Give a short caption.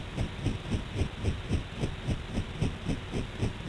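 Helicopter rotor beating in a fast, even rhythmic thump that holds steady throughout.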